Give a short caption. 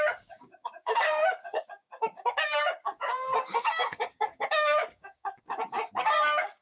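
A flock of backyard chickens calling loudly, one call after another, hens clucking and cackling and roosters crowing.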